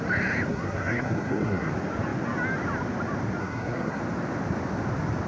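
Ocean surf washing steadily onto the beach, with wind on the microphone. A child's short high shriek about half a second in, and faint children's calls a couple of seconds later.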